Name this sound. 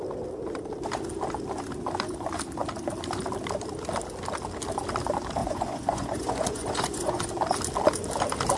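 horse hooves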